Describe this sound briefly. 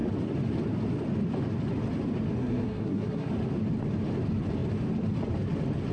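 Atterseebahn metre-gauge electric train under way, a loud, steady running noise.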